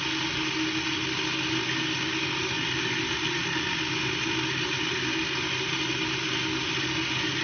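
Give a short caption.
Countertop blender running steadily, its motor blending a green smoothie in the jar.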